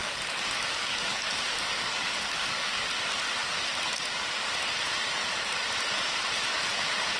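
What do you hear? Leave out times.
HO scale model freight trains' wheels rolling steadily over the sectional track, making an even rushing hiss.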